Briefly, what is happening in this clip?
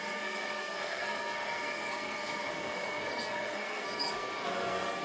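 Mobile crane's engine and hydraulics running under load while it holds a houseboat on its slings. The sound is a steady mechanical whine that shifts to a new pitch a few times.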